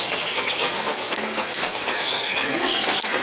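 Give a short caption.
A dog panting rapidly right at the microphone, a quick run of short breaths, after exertion that has left it exhausted. Birds chirp now and then in the background.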